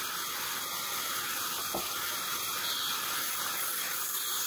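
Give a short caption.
Large sawmill band saw running and ripping a small log lengthwise, a steady hissing noise.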